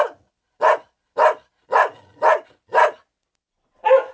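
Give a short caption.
Chickens clucking: first a row of separate short clucks.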